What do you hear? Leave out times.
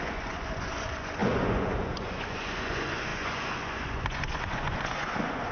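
Ice hockey skate blades scraping and carving across the ice, heard close up from a helmet camera.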